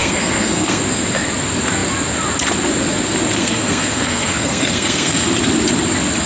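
Insects droning steadily at a high pitch over a constant hiss, with a few faint clicks, one sharper a little under two and a half seconds in.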